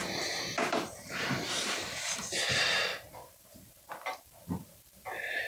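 A chainsaw being handled on a workbench: a sharp knock at the start and two more close together about half a second in, then soft rubbing and a few small ticks.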